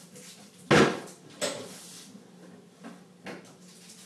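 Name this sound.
knock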